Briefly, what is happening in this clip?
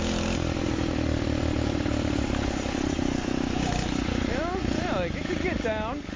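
The 79cc four-stroke engine of a Phatmoto Rover motorized bicycle, its governor removed, running steadily under load while being ridden.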